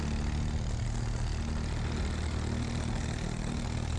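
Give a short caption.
Racing kart's single-cylinder engine running hard at close range, its pitch climbing and dropping with the throttle through corners and straights.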